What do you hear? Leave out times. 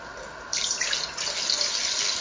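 Liquid pouring from a plastic measuring jug into a stainless steel bowl, splashing on the metal.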